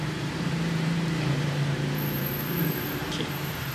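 Low, steady engine hum of a road vehicle, growing louder about a second in and easing off near three seconds.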